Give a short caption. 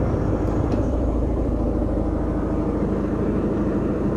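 Steady low mechanical hum of a VW Golf 6's running machinery, heard inside the cabin, with a few faint clicks.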